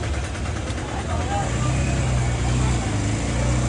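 Street background noise with an engine running steadily underneath, its hum growing a little stronger about two seconds in.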